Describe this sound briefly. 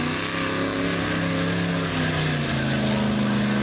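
Lifted Chevrolet S10 mud truck's engine revving under load as it drives through a mud pit. The engine note wavers up and down.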